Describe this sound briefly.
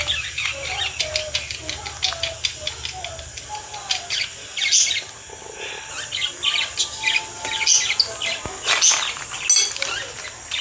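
Birds chirping and calling, many short chirps and small warbling notes, over a steady high-pitched hum. Scattered sharp clicks and knocks sound now and then, a few of them louder than the birdsong.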